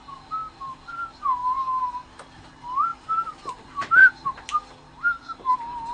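A person whistling a wandering tune in short sliding notes, with a few sharp clicks and knocks about two and a half to four and a half seconds in.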